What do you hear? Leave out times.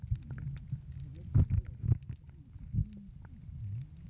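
Muffled underwater sound picked up by a camera held under the sea: a low rumble of moving water against the housing, broken by irregular clicks and knocks.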